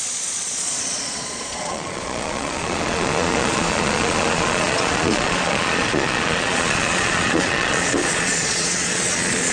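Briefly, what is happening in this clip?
Metro-North M8 electric multiple-unit train pulling away.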